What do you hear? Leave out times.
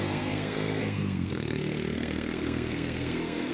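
Street traffic.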